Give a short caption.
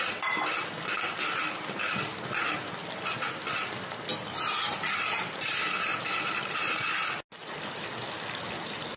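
A spoon stirring and scraping in a kadai of simmering tamarind broth as ground roasted spice powder is mixed into pepper kuzhambu, in irregular strokes.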